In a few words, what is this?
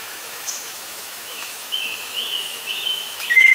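kingfisher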